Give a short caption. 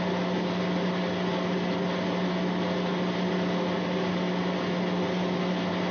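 Bosch WVT 1260 washing machine in its final spin: the motor and drum give a steady hum with a constant whine.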